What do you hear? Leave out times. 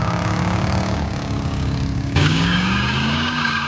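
A muscle car's engine runs hard as it accelerates away.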